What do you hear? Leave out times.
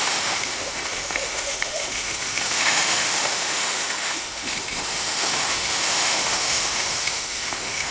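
Skis hissing and scraping over packed snow while gliding downhill.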